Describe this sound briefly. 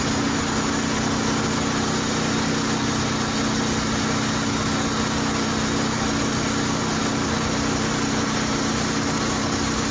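Wood-Mizer LT28 portable bandsaw mill's engine running steadily.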